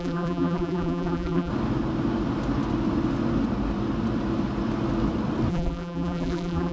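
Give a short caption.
Steady road noise heard from inside a vehicle driving on a gravel road: the tyres rumble on the gravel with a low, even drone throughout. A few faint clicks come now and then.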